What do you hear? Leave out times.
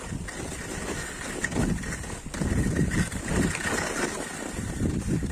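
Skis and poles on snow.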